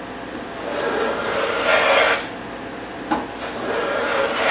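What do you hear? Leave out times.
Stanley No. 130 double-end block plane, its iron set in the other end, pushed along the edge of a wooden strip in three slow strokes, each a steady shearing hiss of the blade cutting a shaving.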